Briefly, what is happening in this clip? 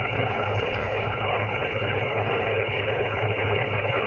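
Yaesu FT-901DM transceiver's speaker giving steady band-noise hiss on 10-metre sideband as the main tuning dial is turned up the band.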